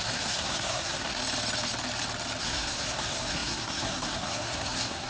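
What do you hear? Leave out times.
Massey Ferguson 825 tractor engine running steadily while it drives an IH sickle-bar mower, whose reciprocating knife clatters as it cuts standing grass.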